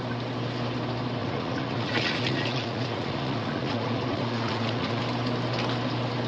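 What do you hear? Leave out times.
Aquarium fish room's water pumps and filtration running: a steady low hum with water trickling.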